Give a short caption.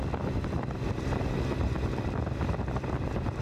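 Triumph Tiger 1050's three-cylinder engine running at motorway speed, heard from a handlebar-mounted camera under heavy wind noise and tyre roar.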